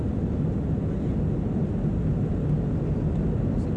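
Airliner cabin noise: the steady, low rumble of the engines and airflow heard from a passenger seat in flight.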